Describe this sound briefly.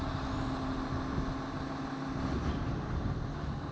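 Lodal EVO garbage truck's engine running steadily at low speed, a low even hum, with a few light clanks from the truck's work.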